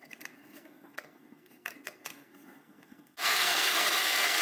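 A few light plastic clicks and knocks as the lid is fitted onto a Black+Decker mini food processor. About three and a half seconds in, its motor starts suddenly and runs loud and steady while the blade chops onion.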